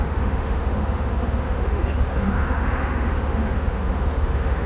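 Honeybees buzzing steadily and faintly around an open hive.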